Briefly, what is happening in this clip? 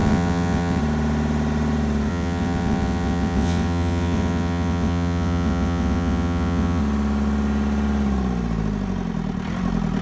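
Yanmar US45 tractor's diesel engine running at a steady fast speed.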